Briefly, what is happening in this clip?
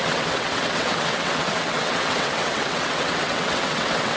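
Steady rushing of water pouring down the rock ledges of Yost Run Falls.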